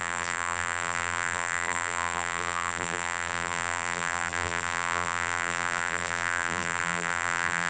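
Crickets trilling steadily: a high, even, continuous buzz over soft background hum.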